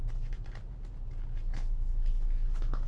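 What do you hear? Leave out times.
Glossy photo-book pages being turned by hand, a few short paper rustles and flaps, over a steady low hum.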